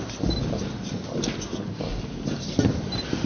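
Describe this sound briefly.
Shuffling and rustling of a line of people moving in a small room, with scattered clicks and knocks. A few faint, very short high beeps come in pairs.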